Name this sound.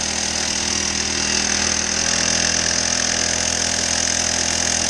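outboard engine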